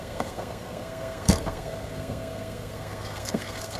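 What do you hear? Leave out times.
Spinning reel being cranked as a small fish is reeled in toward a boat.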